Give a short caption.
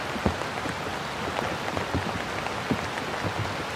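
Steady rain falling on open water and grass, with many small drop sounds.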